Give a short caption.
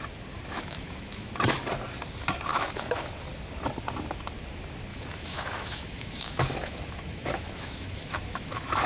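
Small hand shovel digging into soil and leaf litter: irregular scraping and chopping strikes.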